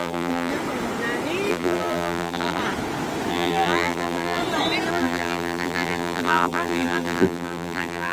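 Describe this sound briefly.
Shallow river water rushing over rocks in a steady wash.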